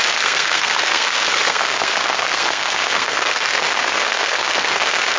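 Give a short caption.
Steady rain falling on tent fabric, heard from inside the tent.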